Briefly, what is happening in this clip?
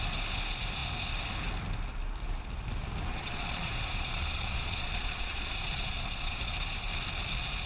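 Motorcycle riding at road speed: steady wind rush over the mount-mounted camera mixed with the engine running.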